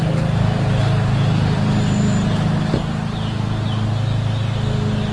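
A steady low mechanical drone, like a running engine, with a single sharp click about three seconds in and a few faint bird chirps.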